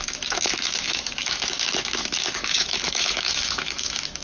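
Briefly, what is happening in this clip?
Cellophane wrapper of a Panini Prizm basketball cello pack crinkling as the pack is taken from its box and torn open.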